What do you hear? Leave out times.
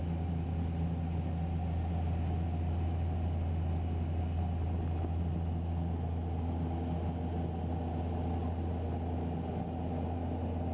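Float plane's engines and propellers droning steadily in flight, heard inside the passenger cabin: a loud, even low hum with a haze of rushing noise over it.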